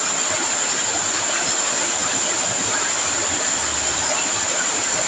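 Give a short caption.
Gold-ore slurry pouring steadily from drain pipes into cloth bags in a concrete tank, a continuous rushing wash with a constant high-pitched whine above it, as the drums are emptied.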